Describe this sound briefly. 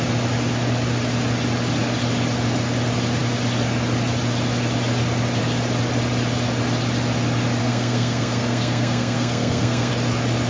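Aquarium pump humming steadily, a low, even drone with a wash of moving water over it.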